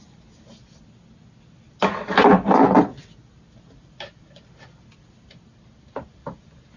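Hard plastic toy parts knocking and clicking against a hollow plastic Mr. Potato Head body as pieces are handled and pushed into its holes. A loud cluster of knocks comes about one and a half seconds in, followed by a few faint single clicks.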